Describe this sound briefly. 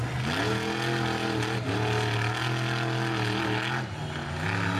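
Monster truck engine revving hard and easing off over and over as the truck drives and turns in loose sand, its pitch rising and falling repeatedly.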